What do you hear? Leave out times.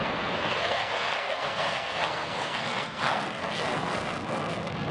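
Military fighter jet engines at high power during takeoff and climb-out.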